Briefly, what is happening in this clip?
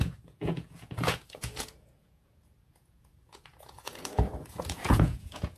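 Stiff paper and card crinkling and rustling, with short sharp clicks, as a layered book cover and its template are handled and pierced with an awl. There are two spells of it.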